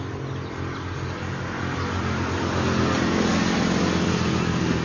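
A motor vehicle's engine going past, growing louder to its peak a little past the middle and then fading.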